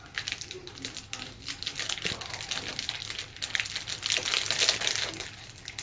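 Packaging being handled, crinkling and rustling in irregular bunches of small crackles.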